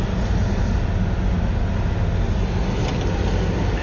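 Car engine and tyre noise heard from inside the cabin while driving: a steady low rumble.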